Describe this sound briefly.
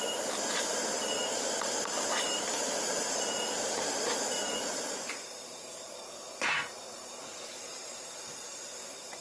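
Knife blade striking a wooden cutting board while chopping onion and raw meat: scattered sharp taps.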